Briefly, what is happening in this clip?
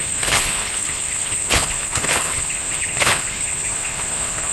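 A high, steady insect drone.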